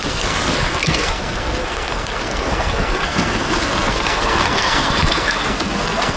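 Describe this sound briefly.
Sea water washing against the rocks, with wind buffeting the microphone: a steady rushing noise broken by a few sharp clicks.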